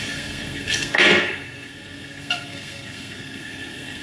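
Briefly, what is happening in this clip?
Pottery hand tools and an unfired clay pot being handled: a few faint clicks.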